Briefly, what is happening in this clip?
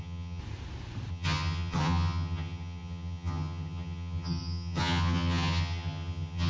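Volleyball being struck by hand and bouncing on a wooden gym floor: several sharp smacks with a hall echo.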